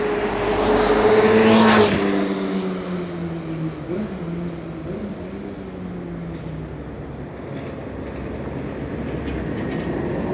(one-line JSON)
{"title": "Denmark Hill", "date": "2010-04-16 10:46:00", "description": "Recorder during the flypath closure week due to the ash cloud.\nRecorder: Edirol R4 Pro\nMicrophones: Oktava MK-012 in Bluround® setup", "latitude": "51.46", "longitude": "-0.09", "altitude": "43", "timezone": "Europe/London"}